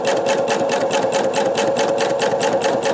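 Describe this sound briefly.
Sewing machine free-motion quilting: a few slow stitches.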